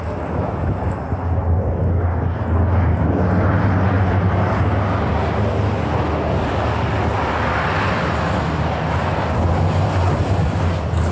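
City bus engine running as the bus drives past close by: a steady low drone with a broad rushing noise that swells from about two and a half seconds in and stays loud.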